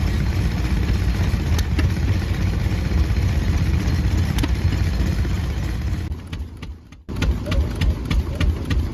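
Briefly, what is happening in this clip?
Vintage stationary engines running: a steady low chugging with occasional sharp ticks.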